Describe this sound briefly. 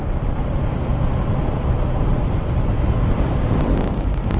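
Motorcycle riding along at a steady pace: the engine running under a steady rush of wind and road noise on the bike-mounted microphone.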